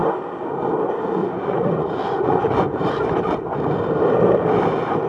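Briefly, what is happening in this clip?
Steady rushing noise with irregular scrapes and clicks, from air moving past a balloon-borne camera payload and the payload housing rubbing and knocking as it swings.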